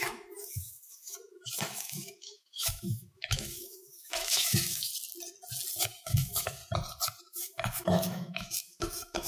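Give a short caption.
Spatula pressing and smearing stiff butter-cookie dough against the side of a glass bowl: irregular scrapes, squishes and soft knocks, the kneading that gives the cookies a smooth surface.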